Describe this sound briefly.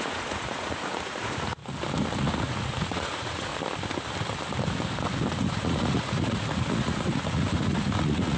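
Steady rain falling on wet, muddy ground and puddles, a constant patter with many individual drops.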